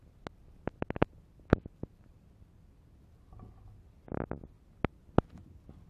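Sharp irregular clicks and taps from a kitten and a long-eared hedgehog scuffling on a carpeted floor, several in quick succession early on, with a short rough noisy burst about four seconds in.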